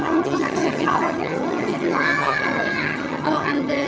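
Several people talking over one another, with one high voice rising and falling about two seconds in.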